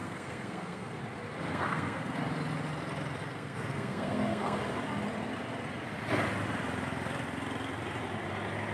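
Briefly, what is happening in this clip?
Street traffic: motor vehicle and motorcycle engines running and vehicles passing on a wet road.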